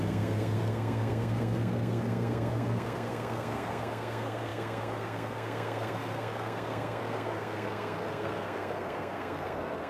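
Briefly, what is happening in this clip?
Airboat's engine and large air propeller running under way.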